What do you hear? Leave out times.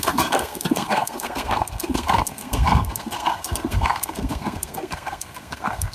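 Hoofbeats of a registered appendix gelding cantering on sand arena footing: a long run of dull thuds and knocks.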